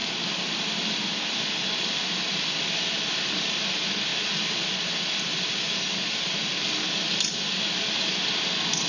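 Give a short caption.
Steady car-interior road noise from a videotape of a drive, played over speakers, with a few faint ticks.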